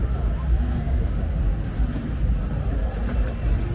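Steady low rumble of outdoor city ambience with faint voices in the background.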